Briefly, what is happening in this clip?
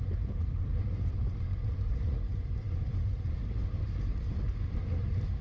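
Steady low wind rumble on the microphone of a camera riding along on a road bike.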